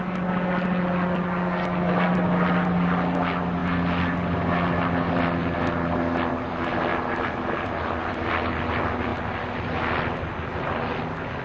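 Loud, steady mechanical drone with a low hum under a broad rushing noise, cutting off suddenly near the end.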